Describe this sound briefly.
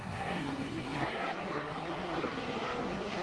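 Twin rear-mounted turbofan engines of a Bombardier Challenger 300-series business jet, running with a steady high whine at low power.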